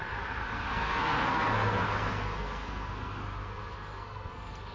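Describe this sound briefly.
A car passing by on the road.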